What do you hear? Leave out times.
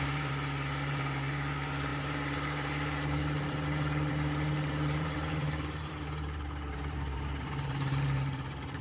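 Engine of the vehicle the camera rides in, running steadily along a road and heard from on board, its pitch shifting several times with speed.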